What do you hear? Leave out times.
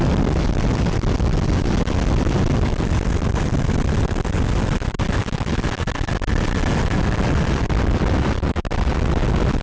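Loud, steady wind rush and buffeting on the microphone in the open cockpit of a Tiger Moth biplane in flight.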